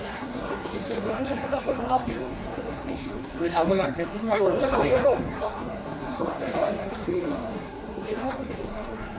Santiago, Région métropolitaine de Santiago, Chili - Al mercado central
Al mercado central
Santiago, Santiago Metropolitan Region, Chile, 13 December 2008, 14:01